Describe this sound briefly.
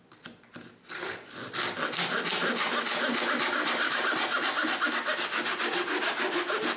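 Fine-toothed hand saw cutting through a half-inch oak dowel in quick back-and-forth strokes.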